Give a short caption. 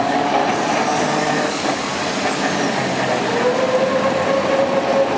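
Vintage electric tram running past close by on its street rails.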